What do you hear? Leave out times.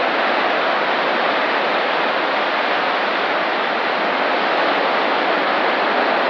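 Steady, even wash of ocean surf against a rocky shore, with no single breaking waves standing out.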